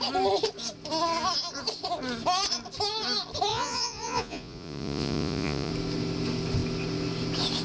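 Young people laughing and giggling in short high bursts for about five seconds, then a steady hiss and low hum with little voice.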